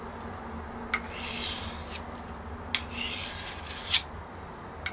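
A Pirat Starshina knife's 40Kh13 steel blade being drawn across a sharpening stone by hand. The slow rasping strokes come with sharp clicks about once a second.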